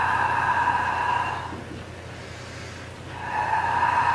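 A woman breathing out audibly through the mouth in two long, steady exhales of about two and a half seconds each, the second starting a little past halfway: the controlled exhale of Pilates breathing while she holds a bridge.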